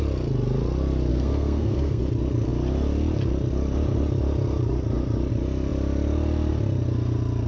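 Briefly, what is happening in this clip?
Suzuki DR-Z125L's small four-stroke single-cylinder engine revving up and down as the dirt bike is ridden over slippery wet ground, the revs rising and falling as the rear wheel struggles for grip.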